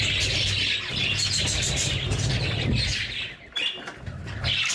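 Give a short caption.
Continuous scratchy rubbing noise mixed with the chirping chatter of pet budgerigars.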